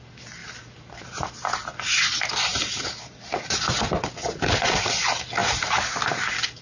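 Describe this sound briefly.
A zine folded from one sheet of A4 paper being unfolded and opened flat.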